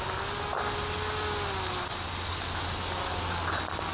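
Motor and propeller of a small RC microlight trike buzzing as it flies in to land, a steady thin tone that fades out about two seconds in. A sharp click just before the end.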